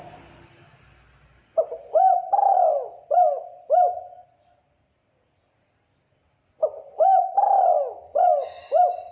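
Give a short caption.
Spotted dove cooing: five phrases of four or five coos each, every note rising and falling in pitch, with short pauses between phrases.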